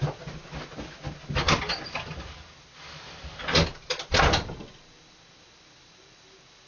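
Light footsteps in a room, then three sharp thuds, the last two close together and the last one the loudest.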